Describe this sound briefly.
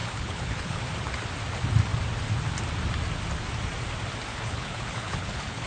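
Heavy rain falling steadily on open water and a thatched roof, with an occasional sharper drip.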